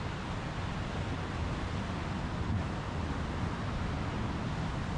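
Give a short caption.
Steady rushing of a creek cascading over rocks into a waterfall.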